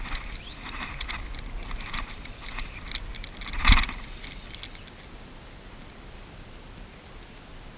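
Shallow water splashing and sloshing close to the microphone in a run of short strokes, the loudest splash about four seconds in, then settling to a softer wash, with low wind rumble on the microphone.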